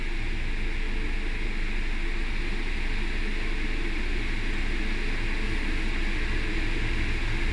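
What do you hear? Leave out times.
Automated car wash tunnel machinery running steadily, with rotating brushes turning.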